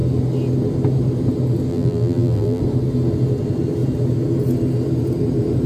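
Passenger airliner's engines droning steadily, heard from inside the cabin: an even hum with a low rumble beneath.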